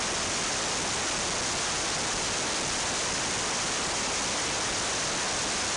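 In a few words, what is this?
noise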